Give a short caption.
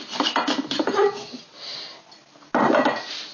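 Glass liquor bottles and a metal cocktail shaker clinking and knocking on a granite countertop.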